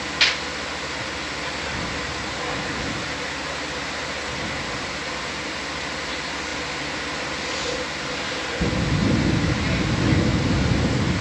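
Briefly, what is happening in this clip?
Steady fan-like hum of room ventilation and equipment.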